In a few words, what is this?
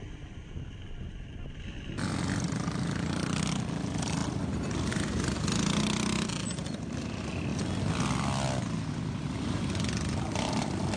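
motorcycle engine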